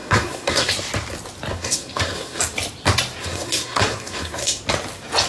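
Hands kneading sticky purple ube bread dough in a plastic bowl: irregular soft slaps and squelches of the dough, with light knocks against the bowl, two or three a second.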